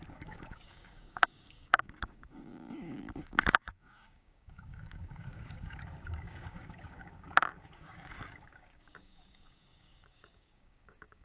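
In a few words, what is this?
scuba regulator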